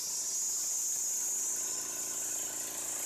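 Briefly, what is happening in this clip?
Wood-Mizer LT15 portable bandsaw mill sawing through a pine log, its 15 hp Kohler Pro-15 petrol engine running steadily under load, with a steady high-pitched whine from the band blade over the engine.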